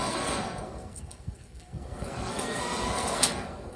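Hair dryer blowing air into a charcoal forge: its motor whine runs steadily, drops in pitch as it spins down about a second in, climbs back up, and spins down again near the end, with a click just before the last drop.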